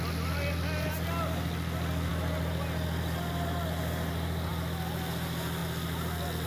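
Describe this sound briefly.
Boat engine running at a steady speed, a constant low hum, with water rushing and splashing along the bow.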